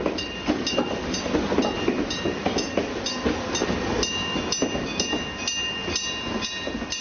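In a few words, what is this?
crossing bell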